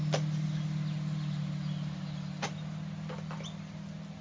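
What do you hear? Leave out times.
A low, steady engine hum, like a passing vehicle, slowly dropping in pitch and fading away. Over it come three sharp clicks of scissors snipping packing tape on a cardboard box, and a few faint bird chirps.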